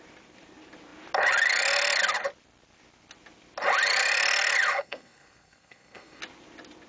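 Small Escap DC gearmotor with steel gears driving a lead-screw linear actuator at high speed, in two bursts about a second long each. In each burst the whine rises in pitch as the motor spins up and falls as it stops.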